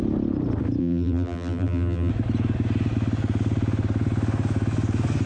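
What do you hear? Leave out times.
Off-road motorcycle-type engine running steadily under riding.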